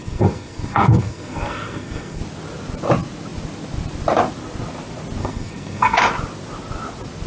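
Kitchen handling sounds: a cupboard door and containers knocking and clattering in a handful of short, sharp knocks. Near the end comes a second or so of the kitchen tap running over a hand into a stainless steel sink.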